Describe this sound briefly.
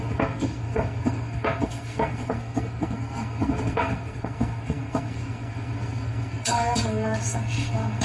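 Chinese cleaver chopping small black beans on a wooden cutting board.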